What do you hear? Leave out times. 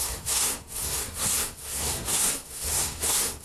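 One-man crosscut saw, freshly sharpened and set, cutting through a clamped log of dry mulberry.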